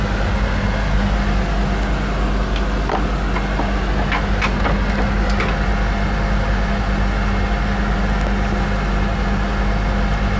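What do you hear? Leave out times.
Steady background hum of room and equipment noise.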